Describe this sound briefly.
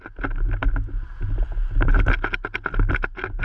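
Home-made spinning GoPro rotor mount on a mountain bike riding a bumpy dirt track: a dense run of knocks and rattles from the bumps and the mount, over wind rush and a steady hum.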